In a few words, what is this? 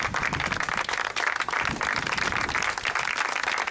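applause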